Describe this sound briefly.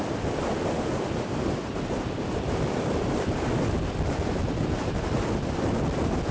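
Heavy wind noise from a microphone held out of the window of a moving passenger train, mixed with the train's running noise.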